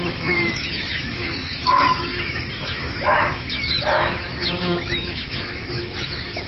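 An insect buzzes on and off close by, with birds chirping.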